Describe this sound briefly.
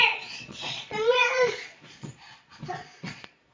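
A toddler's hands slapping on a thick blanket over a lying child, a run of irregular thumps.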